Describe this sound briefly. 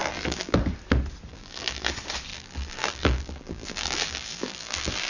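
Plastic shrink wrap being cut and peeled off a cardboard headphone box: crinkling and tearing, with taps and knocks of the box and a utility knife on a cutting mat.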